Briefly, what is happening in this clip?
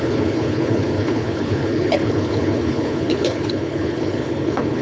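Steady mechanical hum of room machinery.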